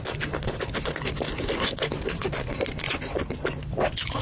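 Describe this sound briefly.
Close-miked eating: chewing and biting into soft pastry, with many small wet mouth clicks and occasional crunches.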